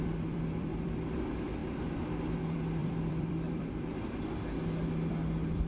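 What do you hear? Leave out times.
Steady cabin drone of a Boeing 737-800 taxiing, its CFM56 jet engines running at low taxi power under a constant low hum, heard from inside the cabin.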